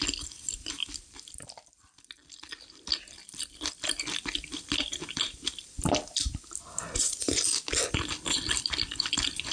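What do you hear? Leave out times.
Close-miked chewing and wet mouth sounds of a person eating soft mapo tofu and fried rice. It comes in bouts broken by short pauses, with occasional sharp clicks of a spoon and chopsticks against the dishes.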